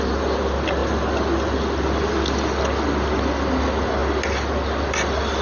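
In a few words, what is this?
cutlery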